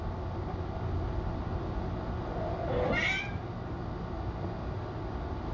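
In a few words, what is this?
cat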